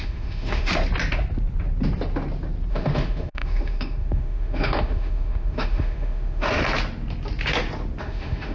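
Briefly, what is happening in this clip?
Footsteps and handling noise from a handheld camera: irregular scuffs and rustles.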